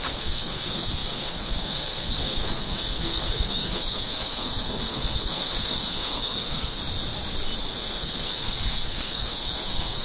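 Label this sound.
insects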